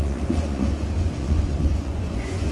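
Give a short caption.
Ride inside a moving tram: a steady low running hum.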